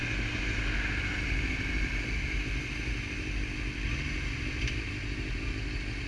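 Honda CBR 600 sport bike's engine running at low speed as the bike rolls up to stopped traffic. Wind noise on the camera microphone eases as it slows.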